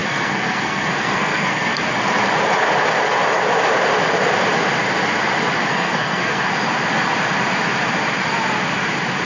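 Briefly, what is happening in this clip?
Steady running noise inside the cabin of a JR West 521 series electric train, heard from the seats.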